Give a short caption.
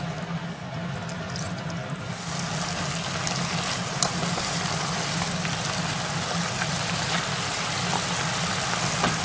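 Sliced beef and onion sizzling and simmering in a frying pan in added sake, sugar, mirin and kombu tsuyu, with occasional ticks from chopsticks stirring against the pan.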